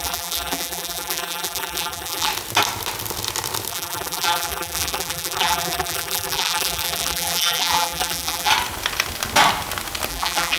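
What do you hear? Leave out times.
A wood fire crackling and popping in a cast-iron wood stove as the kindling catches.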